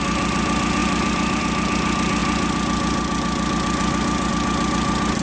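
Spark-ignition engine of a Caterpillar V50D forklift idling with a misfire, and its speed drops noticeably when one spark plug wire is pulled off in a cylinder balance test, showing that this cylinder is firing.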